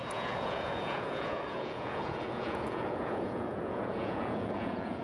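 Twin-engine business jet climbing out after takeoff: loud, steady jet engine noise, with a thin high whine that fades about four seconds in.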